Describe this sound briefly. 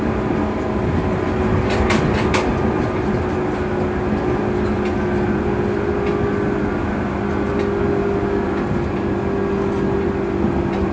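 Interior running sound of a JR 205-series 600 electric commuter train at speed.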